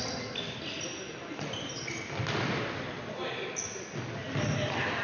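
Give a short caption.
Futsal game in a sports hall: a ball being kicked and bouncing on the wooden floor in scattered sharp knocks, with players calling out, all echoing in the large hall.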